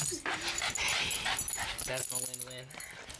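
Excited West Highland white terriers greeting someone up close, making a quick run of short sniffing, licking and whimpering noises. About two seconds in, a brief low drawn-out human voice sounds.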